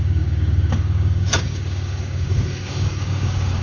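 Car engine idling steadily with a low, even, pulsing exhaust note. Two short knocks come about a second and one and a half seconds in.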